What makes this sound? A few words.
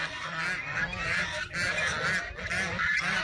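goose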